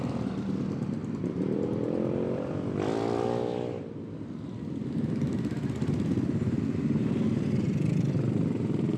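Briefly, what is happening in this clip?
Motorcycle engines running with a steady rumble.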